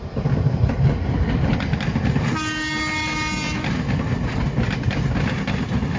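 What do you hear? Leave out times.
Tokyu 8500-series electric commuter train passing close by.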